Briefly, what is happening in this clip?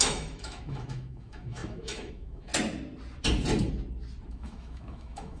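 A barred metal cell gate being unlocked and pulled open.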